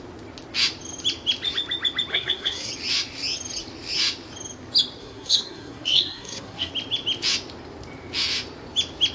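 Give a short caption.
Wild birds singing and calling.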